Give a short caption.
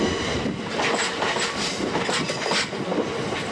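Open box wagons of a freight train rolling past: a steady rumble of steel wheels on rail with repeated clacks over rail joints, and a brief high wheel squeal several times.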